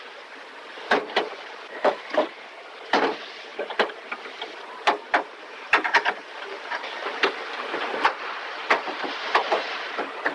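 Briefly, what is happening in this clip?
Car assembly-line clatter.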